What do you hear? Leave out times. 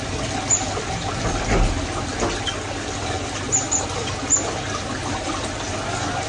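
Steady trickle of running water.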